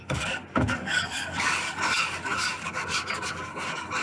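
Whisk scraping around a metal mixing bowl in quick repeated strokes, beating egg, milk and seasoned flour into a wet batter for dredging, with a couple of low knocks against the bowl about half a second in.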